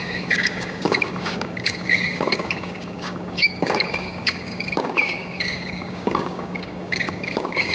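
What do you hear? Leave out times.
Tennis rally.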